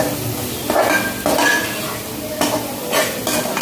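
Spatula scraping and knocking in an aluminium pressure cooker as a masala is stirred, in repeated irregular strokes, over a steady sizzle of the masala frying in oil.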